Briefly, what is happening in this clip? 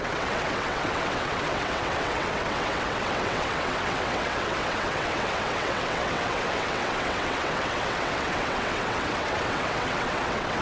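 Loud, steady rushing noise recorded from a camera mounted on a radio-controlled model jet in flight: air rushing past the airframe mixed with the jet's power unit, with no distinct pitch and no breaks.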